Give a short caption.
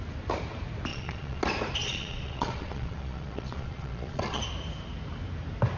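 Tennis balls struck by racquets and bouncing on an indoor hard court during a rally: about seven sharp pops.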